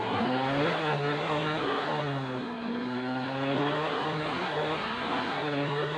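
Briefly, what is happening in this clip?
Suzuki 115cc motorcycle engine catching on the electric starter and running, revved up and down repeatedly.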